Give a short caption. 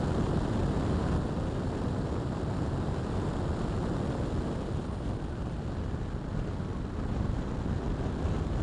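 Wind rushing over the microphone of a bumper-mounted camera on a BMW E30 325is at track speed, with the steady drone of the car's straight-six engine and road noise underneath. The noise eases briefly a couple of times.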